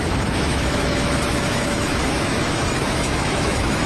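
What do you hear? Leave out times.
Floodwater rushing in a torrent along a street: a steady, even rush of water.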